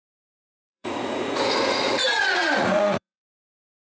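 A 1.2 kW CNC router spindle running at 18,000 RPM, cutting wood with a 1/4-inch two-flute upcut end mill at half-inch depth. Partway through, after a sharp click, its whine falls steadily in pitch as the spindle bogs down under the load: the spindle failing the cut. The sound starts and stops abruptly.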